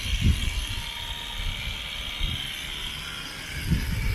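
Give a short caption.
Electric alpaca-shearing handpiece starting abruptly and running with a steady whirring buzz as the cutter clips through alpaca fleece.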